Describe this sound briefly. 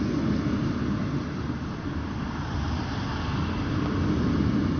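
Renfe class 446 electric commuter train departing.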